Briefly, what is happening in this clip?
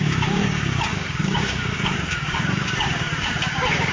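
Motorcycle engine revving up and down under load.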